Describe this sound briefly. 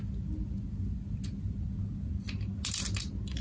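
Small clicks and scrapes of a tool prying the CR1620 coin cell battery out of a Honda Brio remote key fob's plastic case.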